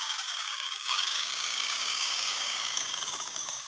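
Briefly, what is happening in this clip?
Electric demolition hammer chiselling into hard adobe ground, with its rapid hammering rattle.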